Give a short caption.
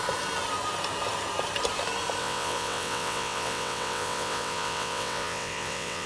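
KitchenAid stand mixer running steadily, beating cold pastry cream until it turns creamy.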